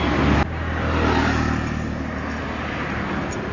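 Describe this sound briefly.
Highway traffic.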